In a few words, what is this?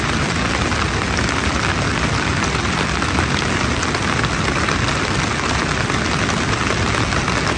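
rain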